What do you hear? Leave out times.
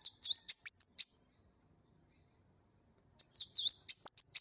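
Cinereous tit (gelatik batu) singing.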